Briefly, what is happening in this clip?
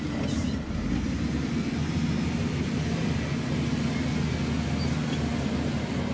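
Diesel engines of heavy earthmoving machines running and working, their pitch rising and falling with load.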